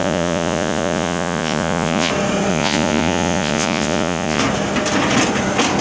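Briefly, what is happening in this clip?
Sumitomo excavator's diesel engine running steadily, its note shifting up and down as the log grapple works. Scattered sharp wooden knocks come from rubberwood logs being gripped and clattering together.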